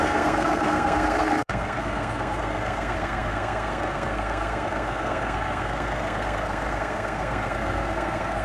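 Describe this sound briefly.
Small diesel switcher locomotive's engine idling steadily.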